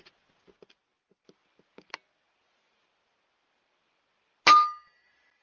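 A single shot from a PCP air rifle, an FX Impact M3 in .22 turned down to 650 fps, about three-quarters of the way in: a sharp report with a brief ringing tone after it. A few faint clicks come before it.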